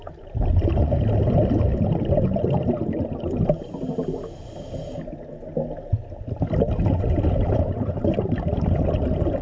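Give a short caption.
Scuba diver breathing through a regulator underwater.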